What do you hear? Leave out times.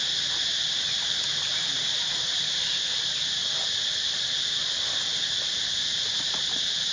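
Steady chorus of insects, a constant high-pitched shrill drone, with a few faint clicks.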